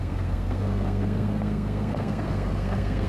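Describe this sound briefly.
Off-road vehicle engine running at a low, steady speed, with wind buffeting the microphone.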